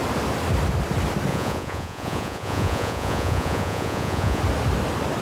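Steady rushing and churning of a large cruise ship's wake at the stern, with wind buffeting the microphone in uneven low gusts.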